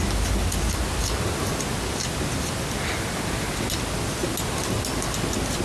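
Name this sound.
handled parts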